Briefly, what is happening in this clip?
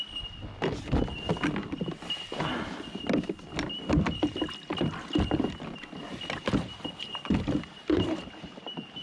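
Irregular knocks, clunks and water sloshing from a Hobie Outback kayak and its gear as it is brought in to the beach.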